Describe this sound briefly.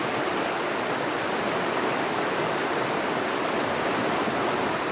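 Fast-flowing river rushing over rocks and rapids: a steady, even rush of water with no break.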